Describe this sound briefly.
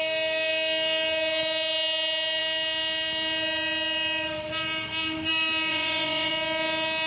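Train horn sounding two long blasts.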